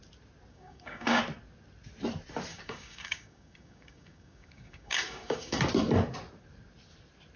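Two short spells of clicking, clattering and rustling as craft tools are handled on a wooden table: scissors cutting cord and being set down about a second in, then a glue gun being handled and put down around five to six seconds in.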